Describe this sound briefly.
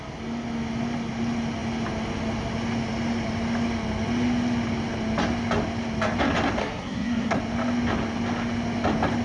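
Heavy tracked machine's diesel engine running at a steady speed with an even hum, and scattered sharp metal clanks and bangs as its grapple works at the cab and boom of a scrapped forestry machine.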